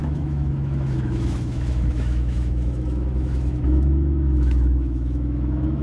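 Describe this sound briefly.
Jeep CJ5 engine running at low revs as it crawls over a rocky creek bed, its note rising and falling with the throttle several times.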